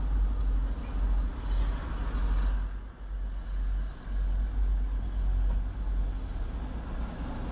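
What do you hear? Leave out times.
Low, steady rumble of a car's engine and tyres at slow driving speed, heard from inside the cabin.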